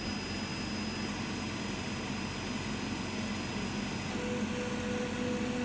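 Water-cooled laser cutter running: the steady noise and hum of its cooling and fans while it cuts acrylic. A high thin whine stops about four seconds in, and a lower steady tone starts at the same time.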